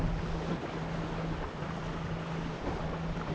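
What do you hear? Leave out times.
Strong wind buffeting the microphone over water rushing past the hull of a 14 ft Welsford Navigator sailing dinghy in a fresh breeze.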